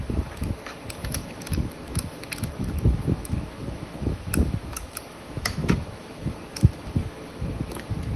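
Irregular small clicks and taps of fingers and a small blue part working inside an opened iPhone 6 during a battery replacement, over uneven low rumbling handling noise.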